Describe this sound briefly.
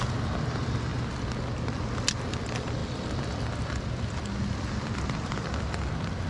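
Steady rain pattering on the lake water and the kayak, a dense crackle of many small drops.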